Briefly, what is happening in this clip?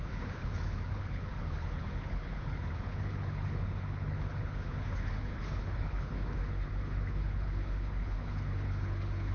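Steady mechanical rumble with a low motor hum under constant background noise.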